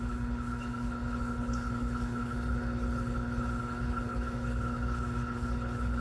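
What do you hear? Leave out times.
Steady electrical hum, a constant drone made of several fixed pitched tones over a low rumble, with a couple of faint small clicks.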